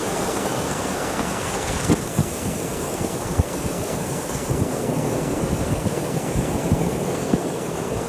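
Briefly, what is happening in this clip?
Squall-line wind and heavy rain lashing a car, heard from inside: a dense roar of wind and rain, with many sharp taps of drops striking the glass and bodywork.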